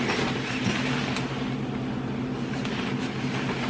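A steady low electrical hum fills the room, with faint rustling of a winter jacket's fabric and a light click about a second in as the jacket is handled.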